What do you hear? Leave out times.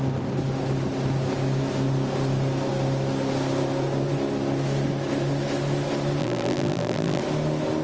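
Engine of an inflatable rescue boat running at speed, with a steady note over the rush of water and wind.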